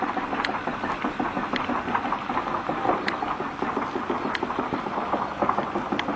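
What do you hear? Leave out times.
Motor-driven rollers of a 63-inch cold laminating machine running, a dense clicking mechanical noise.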